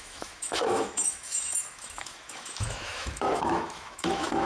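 Dogs vocalizing in several short calls, most of them in the second half, with metal dog bowls clinking as they are picked up.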